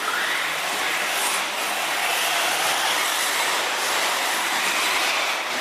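Electric brushless 1/8-scale RC buggy running on a dirt track: a steady, rattly rushing noise of its drivetrain and tyres on loose dirt.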